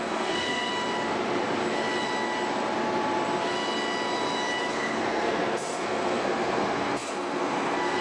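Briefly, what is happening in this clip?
Large CNC laser sail-cutting machine at work: a steady rushing noise, with a whining tone from its drive motors that comes and goes as the gantry and cutting head move, and several short high clicks.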